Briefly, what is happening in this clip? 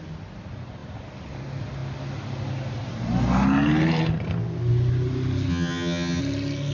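Sports car engine revving hard and accelerating away.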